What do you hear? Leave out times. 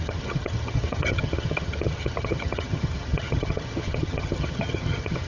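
Footsteps shuffling and crunching through a thick layer of fallen leaves: a run of irregular crackles over a steady low rumble.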